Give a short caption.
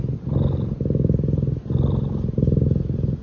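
Domestic cat purring close up while being stroked.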